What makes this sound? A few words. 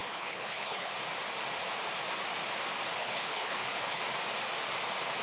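rain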